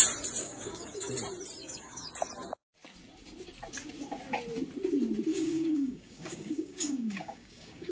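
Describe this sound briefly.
King pigeons cooing: repeated low, falling coos from several birds, heard across a few recordings that break off abruptly into one another.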